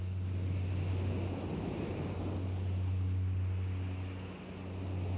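Self-hypnosis ambient soundscape played from cassette: a steady low drone with a few overtones under a wash of noise like surf that swells, dips about three-quarters of the way through, and swells again.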